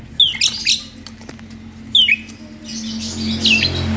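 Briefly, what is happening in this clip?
Songbirds chirping and whistling.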